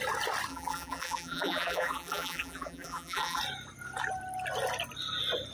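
Light, irregular splashing and dripping of water in a shallow muddy creek, a series of small splashes and drops.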